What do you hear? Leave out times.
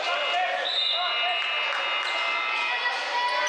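Basketball game on a hardwood court in a large echoing gym hall: the ball bouncing as it is dribbled, with players' and spectators' voices throughout and brief high squeaks late on.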